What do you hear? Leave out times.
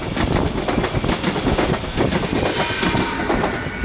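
A Trenitalia ETR170 electric multiple unit rolling past with its wheels clattering on the rails.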